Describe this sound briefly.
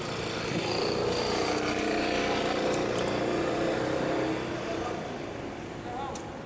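City street noise.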